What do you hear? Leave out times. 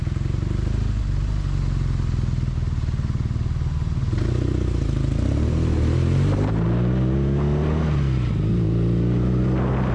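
BMW motorcycle's boxer-twin engine heard from the rider's seat, pulling away and running through the gears: its pitch rises and drops several times as it accelerates and shifts, over a steady rush of wind and road noise.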